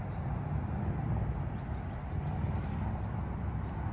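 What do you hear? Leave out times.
City ambience of a high-rise apartment district.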